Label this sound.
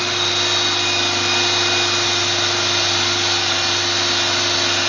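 power drill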